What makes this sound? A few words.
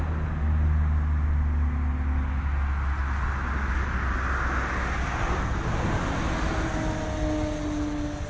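RC airplane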